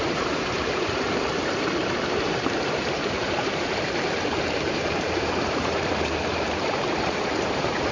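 Shallow mountain stream splashing and rushing over rocks in a steady flow, cutting off suddenly near the end.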